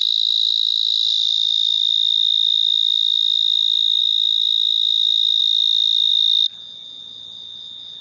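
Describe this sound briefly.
Mole cricket singing from its burrow: a continuous high-pitched trill.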